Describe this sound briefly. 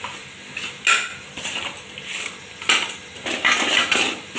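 Irregular clinks and scrapes of hands and pieces of rohu fish against a stainless steel plate as salt and turmeric are rubbed in.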